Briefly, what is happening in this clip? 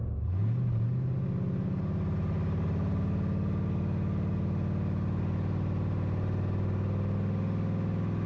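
LS-swapped Chevrolet squarebody pickup's V8 engine heard from inside the cab.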